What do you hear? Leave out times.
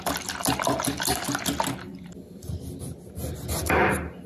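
Kitchen food-preparation sounds: several sharp knocks of utensils against dishes, with stretches of rubbing and scraping and some liquid sounds.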